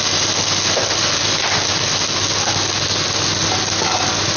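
Food sizzling steadily in a hot frying pan, with a few light knocks; the loudest is a short clink near the end.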